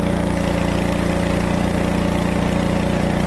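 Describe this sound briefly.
Frontier OS23 portable band sawmill running steadily, its small gasoline engine driving the band blade through a log.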